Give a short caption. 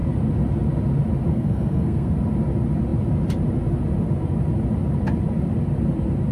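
Steady in-flight cabin noise of a Boeing 777-300ER at cruise, a dense low rumble of engines and airflow.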